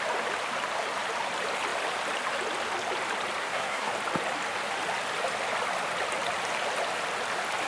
Walking along the river in the dark, following the direction of the river, the sound flows from left to right and the volume rises and falls.
Recorded with a zoom H4n's internal mics.
West Yorkshire, UK, 18 July